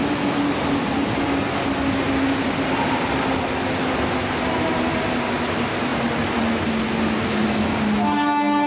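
Mumbai suburban electric local train running at a station platform: a steady loud rumble with a humming motor tone that drifts slightly lower, and a brief louder pitched tone near the end.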